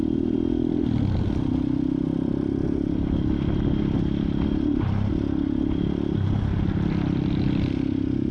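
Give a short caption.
Viar 150SF R pitbike's engine heard from on board, running under constantly changing throttle over a rough dirt trail, with rattling from the bike over the bumps.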